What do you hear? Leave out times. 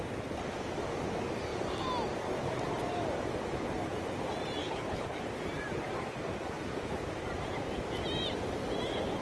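Ocean surf washing steadily onto the beach, with faint distant voices and calls of many people in the water scattered through it.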